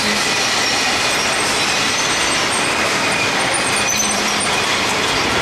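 Bottling-line machinery running, a steady, even mechanical din with no clear rhythm.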